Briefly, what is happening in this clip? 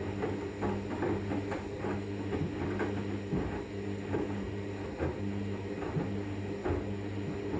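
Hoover front-loading washing machine in its main wash, the drum turning the wet laundry: a steady motor hum with irregular soft thuds and clicks as the clothes tumble and drop.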